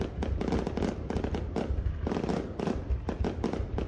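Aerial fireworks going off in a rapid, unbroken run of bangs and crackles, many reports overlapping.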